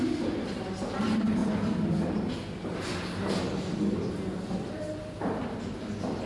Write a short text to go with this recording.
Friedrich-Krause-Ufer, Berlin - Ausländerbehörde (aliens registration office) corridor ambience. [I used an MD recorder with binaural microphones Soundman OKM II AVPOP A3]